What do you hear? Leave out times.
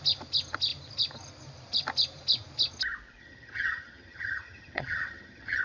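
Birds chirping and calling in a string of changing bursts. Quick high chirps come first.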